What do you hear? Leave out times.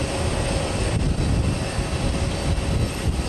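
Airbus A330-900's twin Rolls-Royce Trent 7000 turbofans at takeoff thrust, a loud, steady jet noise with a deep rumble and a faint steady hum on top, as the airliner finishes its takeoff roll, lifts off and climbs away.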